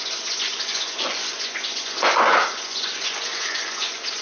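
Bacon frying in a pan, a faint steady sizzle, with a few light knife taps on a cutting board as hard-boiled eggs are sliced. One brief, louder noise about halfway through.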